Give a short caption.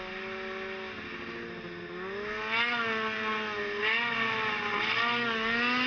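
Snowmobile engine running under way, its pitch rising and falling with the throttle.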